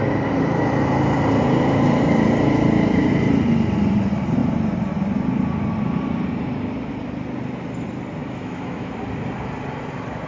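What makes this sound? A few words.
vehicle engine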